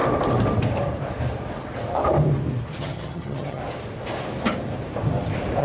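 Bowling alley din: thuds and rumbling of balls and pins on the lanes, rising sharply at the start, with a sharp knock about four and a half seconds in.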